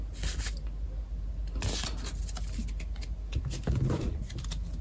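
Trading cards being handled and flicked through by hand: faint, scattered soft clicks and rustles of card stock.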